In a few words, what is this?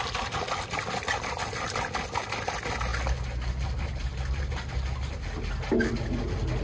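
pouring milk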